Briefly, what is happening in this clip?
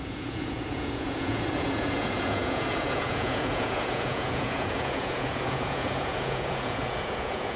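A freight electric locomotive towing a rake of Seibu 2000 series electric commuter cars runs past on the line.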